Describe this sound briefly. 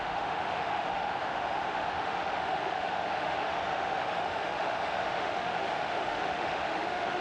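Stadium crowd noise at a football match: a steady, loud din of a large crowd, without sudden swells.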